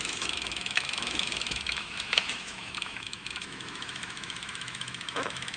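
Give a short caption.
Die-cast toy pickup truck being rolled by hand across a wooden floor: a steady rolling noise from its wheels on the boards.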